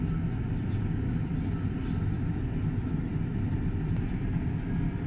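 Steady low rumble of an airliner in cruise flight, heard inside the cabin: engine and airflow noise, with a few faint light ticks.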